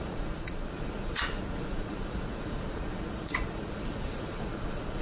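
A clear green glitter slime ball squeezed in the hand, with three short sticky clicks, the loudest about one and a half seconds in.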